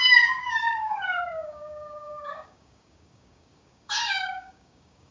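A Maltese dog left home alone howls: one long howl that slides down in pitch over nearly three seconds, then a shorter howl about three and a half seconds in. It is the lonely howling of a dog waiting for its family to come back.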